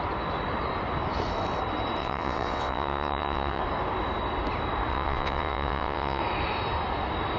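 Airbus A300-600ST Beluga's General Electric CF6 turbofan engines running steadily at low power while the aircraft taxis, a continuous jet rush with a thin high whine.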